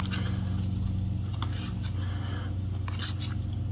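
Cardboard football trading cards sliding against each other as a stack is thumbed through by hand: a few soft, short swishes over a faint steady low hum.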